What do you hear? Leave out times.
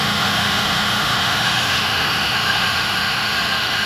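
Mini power tiller's engine running steadily as the tiller churns soil between sugarcane rows.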